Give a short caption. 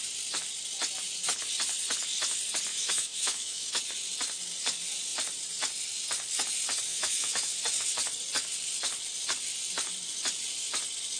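Three-servo hexapod robot walking.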